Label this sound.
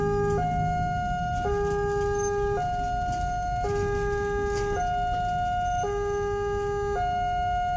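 level crossing alarm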